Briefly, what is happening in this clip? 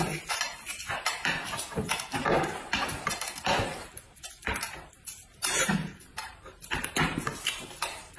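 Close-up eating sounds: boiled eggs being cracked and peeled and chopsticks clicking against a plate of noodles, a long string of small clicks and taps.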